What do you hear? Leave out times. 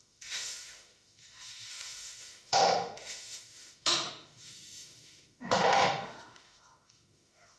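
A comb being drawn through wet, product-coated hair and hands working the hair, heard as a run of soft scratchy swishes.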